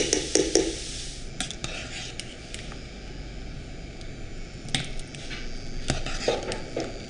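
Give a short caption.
Pot of boiling water bubbling while a stainless mesh skimmer scoops konnyaku pieces out, with several splashes and clinks of the skimmer against the stainless pot.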